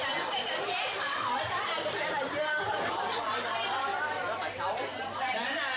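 Many people talking at once in a crowded hall: a steady din of overlapping chatter.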